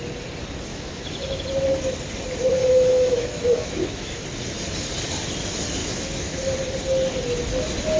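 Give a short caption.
A pigeon or dove cooing outdoors: a loose series of short, low coos.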